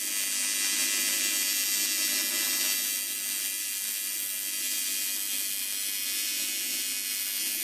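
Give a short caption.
AC TIG welding arc on aluminum, a steady buzzing hiss. The torch is run without filler as a cleaning pass, to boil contamination out of a crack in an aluminum wheel rim.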